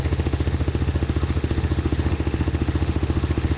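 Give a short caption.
Stationary engine running steadily, driving a homemade circular saw.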